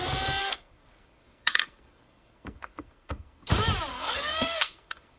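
Cordless drill/driver backing out two Phillips screws from a center console: two short whirring runs of the motor, about a second each, the second dipping in pitch under load and then rising as the screw frees. A brief clatter comes between them.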